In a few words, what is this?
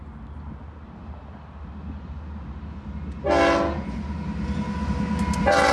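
train horn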